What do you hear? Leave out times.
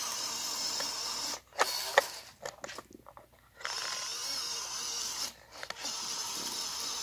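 WPL C24 RC truck's upgraded electric motor and transmission whirring under throttle as it drives.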